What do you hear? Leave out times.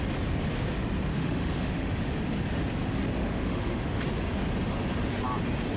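Freight cars of a long mixed freight train rolling past close by: a steady rumble of steel wheels on the rails with rhythmic clatter as the trucks cross rail joints.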